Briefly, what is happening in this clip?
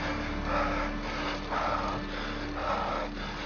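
Steady road and wind noise from a moving road bicycle.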